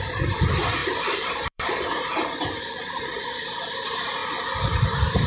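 Heavy diesel engines of a Volvo EC350DL excavator and a Hohan dump truck running as the truck reverses into position beside the excavator. A low rumble swells about four and a half seconds in, and the sound cuts out for an instant just after two seconds.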